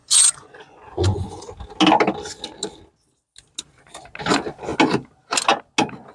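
Irregular clicks and clattering of a ratchet and socket being handled and worked onto the oil-pressure sending unit down in the engine bay, metal tool against metal, in short clusters.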